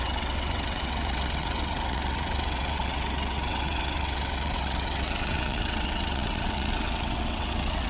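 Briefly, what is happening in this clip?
Massey Ferguson 9500 tractor's diesel engine running steadily under load while pulling a plough through dry soil, with a deep rumble underneath.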